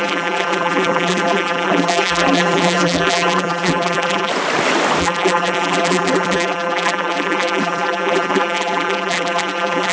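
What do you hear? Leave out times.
Small shallow brook flowing over stones.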